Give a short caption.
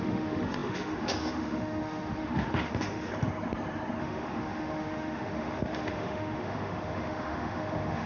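A steady mechanical hum over a constant noise.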